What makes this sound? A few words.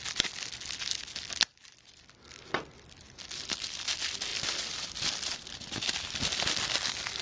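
bubble wrap bag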